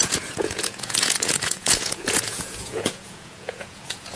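Clear plastic squishy packaging crinkling in the hands, a run of irregular faint crackles with one sharper crackle about two seconds in.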